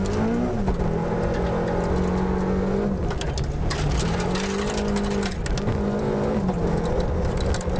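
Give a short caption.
Volvo 242 Group H rally car at full stage pace, heard from inside the cabin: the engine revs climb and drop sharply again and again through gear changes and lifts, with gravel clattering against the underbody.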